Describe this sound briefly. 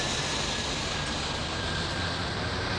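Antonov An-225 Mriya's six turbofan engines passing overhead and flying away: a steady, loud jet noise with a thin whine that slowly drops in pitch.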